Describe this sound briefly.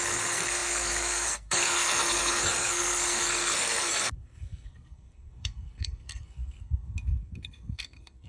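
Cordless drill driving a bolt into an aluminium rack mount with a hex bit.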